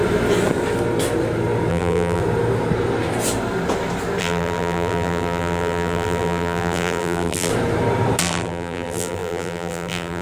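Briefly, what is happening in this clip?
Steady hum and rumble of a Long Island Rail Road M7 electric railcar, heard inside its small restroom, with light rattling clicks throughout.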